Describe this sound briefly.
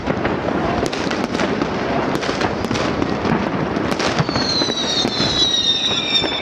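Distant fireworks going off in a dense, continuous barrage of bangs and crackle.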